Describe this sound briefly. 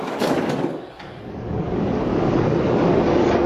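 Die-cast toy monster trucks rolling down a plastic Hot Wheels track: a steady rumble broken by several sharp clacks.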